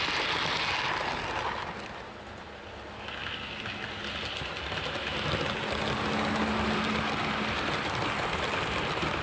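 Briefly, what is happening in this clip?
Hornby OO gauge Class 50 model diesel locomotive and its coaches running round the layout: a steady rattle of wheels on the track with a motor hum.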